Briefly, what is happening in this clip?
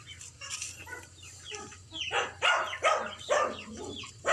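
Farmyard animals calling.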